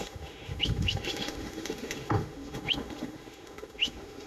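Domestic pigeons' wings flapping as the flock is chased up, with several short high chirps and one sharp knock a little past halfway.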